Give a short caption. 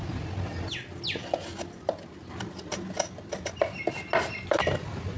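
Scattered sharp clicks and taps of a hot glue gun and a small wooden block knocking and scraping against a plastic panel as melted silicone is pressed and smoothed.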